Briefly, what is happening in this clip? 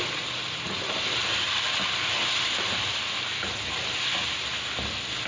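Boneless chicken pieces sizzling in hot oil in a karahi and being stirred with a wooden spatula, which scrapes and clicks against the pan.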